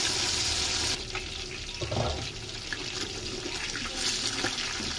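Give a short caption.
Marinated fish steaks frying in hot oil in a non-stick kadhai.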